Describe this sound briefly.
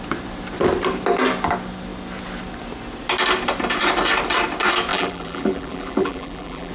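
Caps and fittings being handled and turned on an Andeman JS-301A smoke leak detector after its oil is drained.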